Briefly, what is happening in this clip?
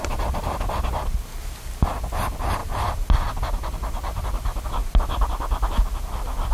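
Eyeliner brush stroking and scratching close against the microphone in quick, short strokes, with a few sharp taps.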